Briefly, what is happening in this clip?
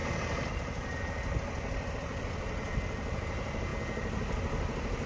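Renault D 240 truck's diesel engine idling steadily.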